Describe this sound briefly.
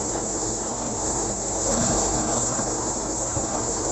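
Sea surf breaking and washing over shoreline rocks.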